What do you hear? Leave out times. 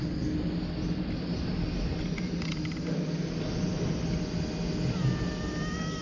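Brown tabby cat purring with a steady low rumble while rubbing against legs and the camera at close range.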